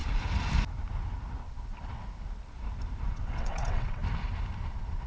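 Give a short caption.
Wind buffeting the microphone.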